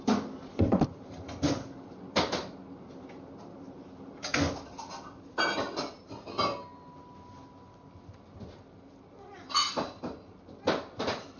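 An irregular series of sharp clacks and knocks, about a dozen, with the loudest about half a second in.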